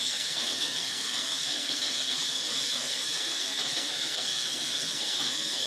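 Steady high-pitched hiss of outdoor background noise, unchanging throughout, with no distinct events.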